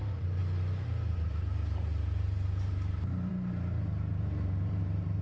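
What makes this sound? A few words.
truck engine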